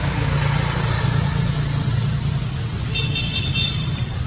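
An engine running steadily with a low hum. A short high-pitched tone sounds about three seconds in.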